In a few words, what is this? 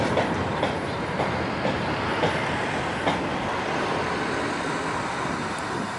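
steam train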